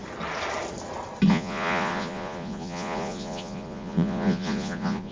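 Water spraying from a watering can's rose onto a module tray of compost, a steady pattering hiss that thins out near the end. A single sharp knock about one and a half seconds in.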